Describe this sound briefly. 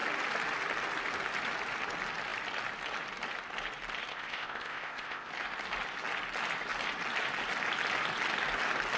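Theatre audience applauding steadily.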